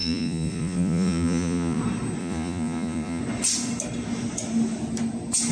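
PC2000SA servo-driven automatic core cutter running as it cuts a paper core: a steady machine hum that rises in pitch about half a second in and then holds, with a few sharp clacks in the second half.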